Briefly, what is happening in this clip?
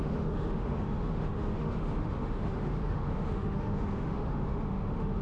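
Steady road and engine noise heard from inside a moving car's cabin: a low rumble of tyres and wind with a faint, even engine hum.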